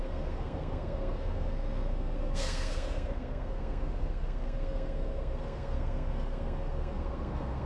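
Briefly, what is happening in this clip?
Steady road traffic with heavy vehicles running close by, a deep rumble under a steady engine hum.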